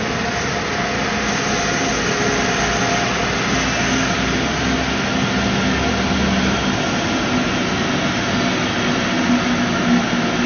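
Intercity train hauled by a DB Class 101 electric locomotive rolling past: a steady rumble of the coaches with a low hum, growing slightly louder.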